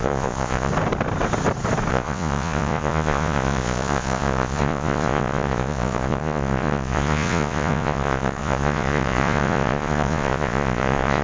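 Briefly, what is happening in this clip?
Wind buffeting the microphone of a camera on a moving vehicle, with a steady low rumble underneath.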